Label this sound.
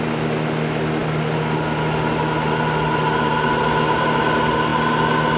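aerosol spray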